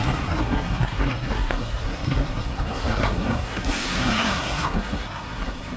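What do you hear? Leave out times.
Wind buffeting the microphone of a camera on a mountain bike moving fast, over the rumble and rattle of the bike rolling on dirt singletrack, with short stretches of higher hiss now and then.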